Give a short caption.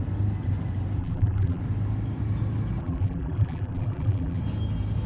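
A motor vehicle's engine running steadily with a low drone, heard from on board as it moves along a street.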